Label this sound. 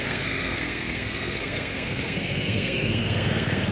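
vehicle engine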